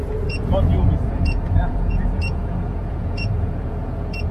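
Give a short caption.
Mobile crane's engine and hydraulics running with a steady low rumble, heard from inside the cab.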